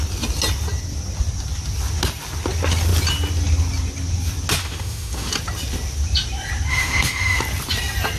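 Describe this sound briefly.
Hoe blade chopping into dry soil.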